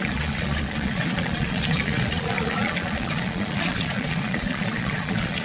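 Plantain slices frying in hot oil in a pan: a steady sizzle with fine crackles, over a low steady hum.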